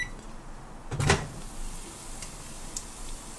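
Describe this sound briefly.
An LG microwave oven in use.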